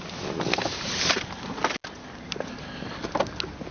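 Someone climbing out of a car: rustling movement with a few light clicks and a sharp knock at the end, typical of a car door being worked, over the steady sound of the Honda Accord's petrol engine idling.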